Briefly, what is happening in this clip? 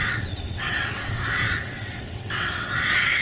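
Crows cawing again and again in short harsh calls, with small birds giving thin high chirps. A few low rumbles come through.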